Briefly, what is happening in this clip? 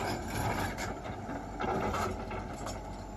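Tata Hitachi Zaxis 120 excavator's diesel engine running steadily as it works.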